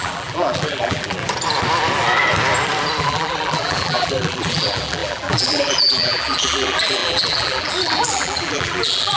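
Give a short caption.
Indoor basketball game on a hardwood court: a basketball dribbling, sneakers squeaking in short high chirps, and players and coaches calling out, all echoing in a large gym.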